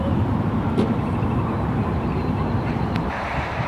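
Caterpillar 416D backhoe's turbo diesel engine idling steadily, with a sharp click about a second in and a fainter one near the end.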